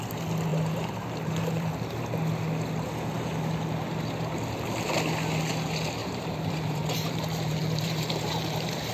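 Lake water lapping and splashing against the rocks of a breakwater, with a steady low hum underneath that drops out briefly a few times.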